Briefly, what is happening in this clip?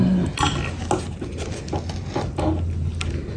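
Small clicks and rustles of hand work at a fly-tying vise: thread being wrapped and handled around the fly and tools.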